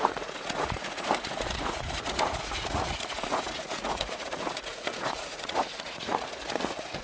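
Footsteps crunching on packed snow at a walking pace, about two steps a second.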